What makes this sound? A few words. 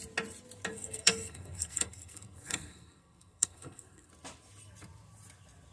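wrench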